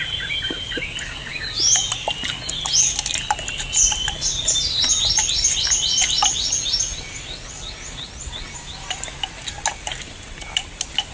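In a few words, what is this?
bird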